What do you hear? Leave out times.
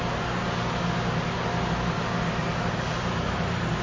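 Steady low hum with an even rush of air from a running electric fan.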